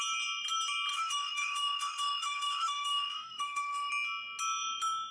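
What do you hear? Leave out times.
A handful of cast metal goat bells shaken together by hand. Their clappers strike rapidly, so the bells ring continuously in several overlapping steady tones.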